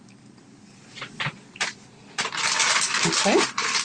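Handling noise from a plastic glue tube being capped and put down: a few small clicks, then a rustle lasting about a second and a half.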